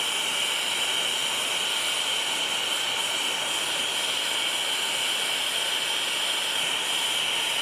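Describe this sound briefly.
TurboTorch air-acetylene torch with an 8 tip burning, a steady hissing rush of flame as it heats a copper pipe joint for brazing.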